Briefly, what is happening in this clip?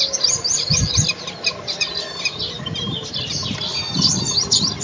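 Baya weavers chattering: rapid runs of high, buzzy chirps repeated again and again.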